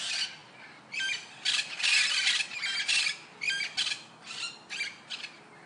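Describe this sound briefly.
Parrot squawking in rapid runs of harsh calls, in several bouts broken by brief pauses.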